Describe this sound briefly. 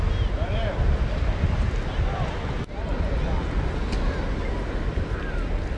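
Wind buffeting the microphone with a heavy, steady low rumble, over faint distant voices.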